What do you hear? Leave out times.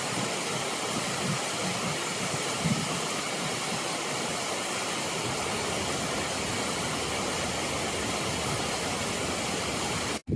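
Steady rush of falling or fast-flowing water, like a waterfall.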